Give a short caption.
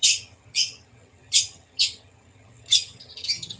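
Caged lovebirds chirping: a steady string of short, sharp, high chirps with bursts of busy chatter.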